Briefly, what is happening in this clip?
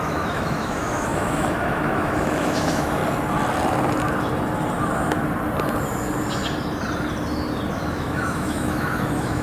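Birds calling in short scattered chirps over a steady outdoor background hum.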